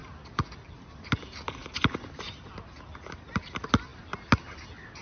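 Basketball being dribbled on an outdoor hard court: about eight sharp bounces at an uneven pace, as the ball handler changes rhythm.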